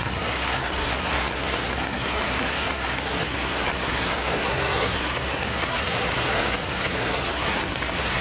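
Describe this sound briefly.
Inside the cockpit of a Piper PA-17 Vagabond in flight: its Continental A-65 engine and propeller run steadily, a low drone under a loud, even rush of air over the cabin.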